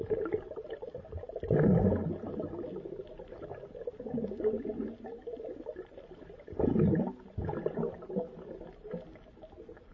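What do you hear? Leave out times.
Water sounds.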